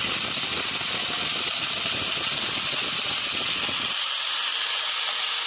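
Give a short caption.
Electric angle grinder fitted with a mini chainsaw bar and chain, running at full speed with a steady high whine while sawing into a wooden beam.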